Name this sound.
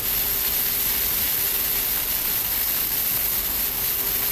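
MIG welder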